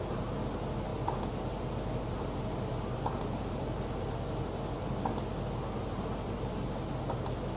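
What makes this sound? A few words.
computer mouse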